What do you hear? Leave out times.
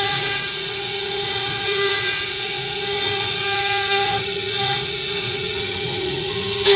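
Spindle of an STS1325H stone CNC machine running with a steady high whine while its bit carves lettering into a black stone plaque under a water coolant spray, with the grinding hiss of the cut beneath it.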